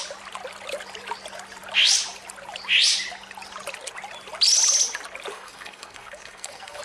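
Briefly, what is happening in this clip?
Olive-winged bulbul (kapas tembak) singing its harsh, rough 'masteran' call.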